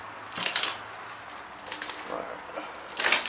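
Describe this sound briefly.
Footsteps crunching and scraping over broken plaster and wood debris.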